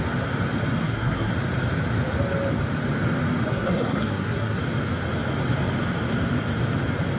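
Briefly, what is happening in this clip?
Steam locomotive at a distance, moving slowly, heard as a steady hiss of steam without distinct exhaust beats.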